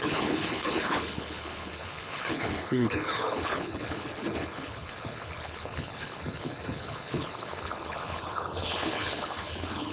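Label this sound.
wok cooking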